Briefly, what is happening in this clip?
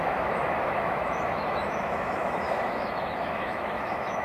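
Freight train wagons rolling past on the rails, with a steady rumble that fades as the container train moves away. After an abrupt cut, a diesel-hauled freight train approaches, its noise slowly growing.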